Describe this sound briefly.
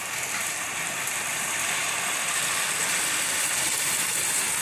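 Rain falling steadily, a continuous even hiss with the odd tick of a drop.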